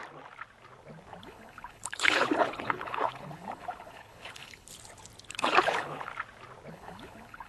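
Rowboat oar stroking through calm water: two swishing strokes about three and a half seconds apart, with faint water sounds in between.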